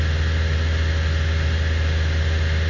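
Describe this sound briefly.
Cessna 172's piston engine and propeller droning steadily in flight, heard inside the cockpit.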